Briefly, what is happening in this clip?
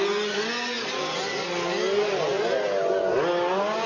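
Several radio-controlled racing cars' motors running together on a track, their pitch rising and falling over and over as the cars accelerate and slow through the corners.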